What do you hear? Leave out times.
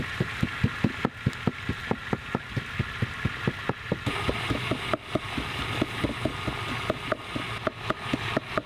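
Wood fire crackling and popping under a lidded clay cooking pot, with the pot boiling over and bubbling.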